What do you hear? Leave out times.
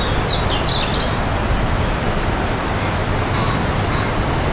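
Strong wind buffeting the microphone, a steady rushing noise, with small birds chirping now and then over it.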